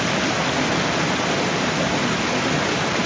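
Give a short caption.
Waterfall pouring over rock into a shallow plunge pool: a steady, unbroken rush of falling water.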